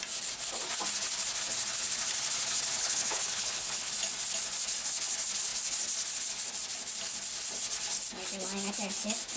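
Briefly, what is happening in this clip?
Body filler on a steel car hood being hand-sanded with sandpaper and a sanding block: a steady scratchy rasp of back-and-forth strokes.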